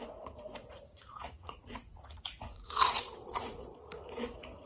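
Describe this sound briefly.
Close-miked eating of a crisp papad.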